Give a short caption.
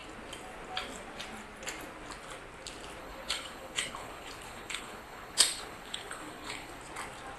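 Close-up eating sounds: chewing and wet mouth clicks as rice and grilled pork jowl are eaten by hand.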